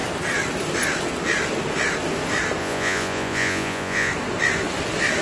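A bird calling over and over, a short call about twice a second at an even pace, with wind noise on the microphone underneath.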